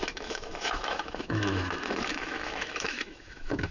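A diecast car's plastic blister pack and card being pulled open by hand: crinkling and crackling plastic with a few sharp clicks and cracks.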